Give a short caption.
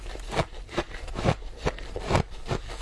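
Shaved ice being bitten and chewed, a dense, irregular crunching of ice crystals breaking between the teeth that goes on without a break, with a steady low hum underneath.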